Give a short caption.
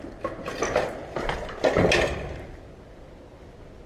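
Footsteps crunching over broken wood and rubble.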